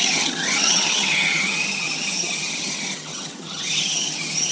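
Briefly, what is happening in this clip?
Electric motor and drivetrain of an Axial Exo Terra RC buggy whining, its high pitch rising and falling again and again as the car speeds up and slows down.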